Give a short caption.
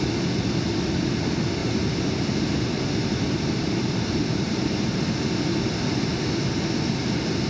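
Steady roar of a jet airliner's engines and rushing airflow heard inside the passenger cabin on final approach, wing flaps extended.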